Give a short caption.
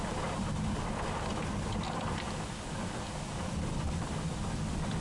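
Thunder rumbling low and continuously, with rain falling and a few sharp raindrop ticks close by.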